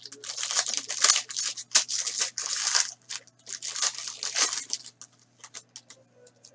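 Silver foil wrapper of a trading-card pack crumpled in the hands: dense, sharp crinkling for about five seconds, then a few fainter clicks and rustles as the cards are handled.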